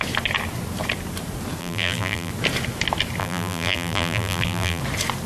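Silicone spatula stirring chocolate-caramel-coated popcorn and cashews in a plastic bowl: faint, irregular crunching and clicking as the coated pieces are tossed.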